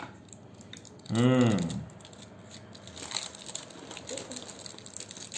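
Ceramic poker chips being unwrapped by hand: the plastic wrap crinkles and the chips give light clicks. About a second in, a man's wordless voice sounds once, its pitch rising and then falling, and it is the loudest sound.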